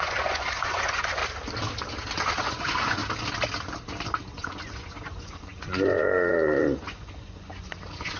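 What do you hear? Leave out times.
Muddy water pouring and trickling out of an upturned plastic container into a wire basket of eels.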